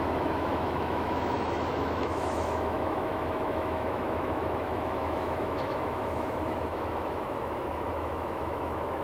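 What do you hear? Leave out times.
Bulk carrier's engine droning steadily as the ship passes.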